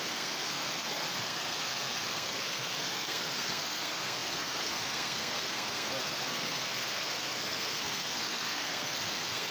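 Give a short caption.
Water of a small rocky stream flowing in shallow cascades down sloping rock slabs: a steady, even rush of water that does not let up.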